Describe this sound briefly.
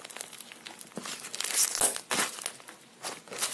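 Butter slime, slime mixed with soft clay, being squeezed and stretched between fingers, giving irregular soft crackles.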